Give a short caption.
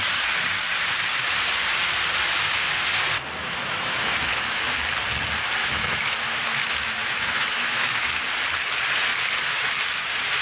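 HO scale model freight train running past with its CSX diesel locomotives: a steady rattling hiss of metal wheels on the rails and the running motors, with a few low knocks.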